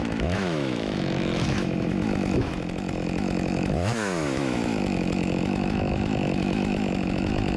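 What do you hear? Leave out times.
Stihl MS 661 chainsaw, a big two-stroke felling saw, making the felling cut in a grand fir trunk that is hollow and punky inside.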